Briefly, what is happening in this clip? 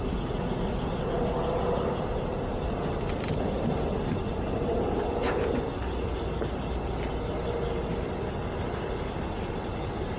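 Honey bees from a freshly hived swarm buzzing steadily around the hive box, some of them agitated after a few were squished.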